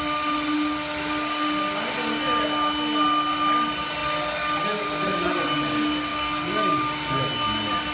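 Double-spindle CNC router running, its spindle motors giving a steady, even whine made of several fixed tones over a motor hiss.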